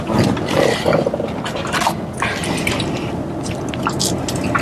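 Close-up eating sounds: a crunchy battered corn dog being chewed, with sipping through a drinking straw and small mouth clicks.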